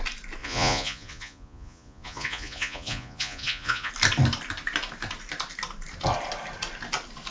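European badger chewing and crunching food scraps off the floor: a fast, irregular patter of small crunches and clicks, with a few louder soft knocks.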